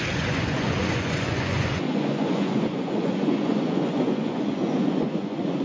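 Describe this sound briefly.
Diesel freight train passing.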